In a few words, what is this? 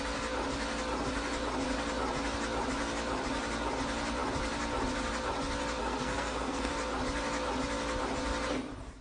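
engine starter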